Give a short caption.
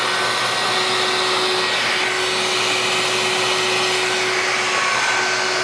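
Festool OF 1400 router with a one-inch Ultra-Shear bit running steadily as it skims and flattens a spalted maple board. The cutting noise swells and fades as the router is pushed back and forth across the board. A dust extractor draws through the hose on the router.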